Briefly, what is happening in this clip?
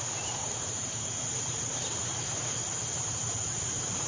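A steady, high-pitched drone of insects in the trees.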